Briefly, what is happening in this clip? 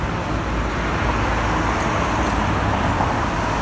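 Road traffic on a city street.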